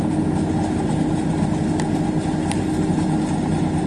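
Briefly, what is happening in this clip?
Kubota rice combine harvester running steadily at a constant engine speed, with a steady drone and a low machinery hum.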